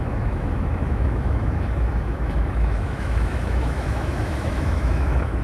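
Steady low outdoor rumble of wind on the microphone by the sea, with no distinct events.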